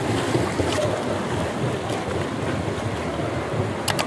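Steady rush of splashing water from swimmers doing lengths, mixed with wind buffeting the microphone; a brief click about four seconds in.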